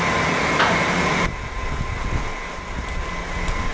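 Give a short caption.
Steady mechanical hum of barn circulation fans, with a few sharp knocks and clinks scattered through.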